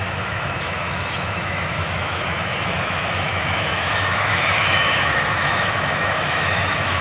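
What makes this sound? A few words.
jet engine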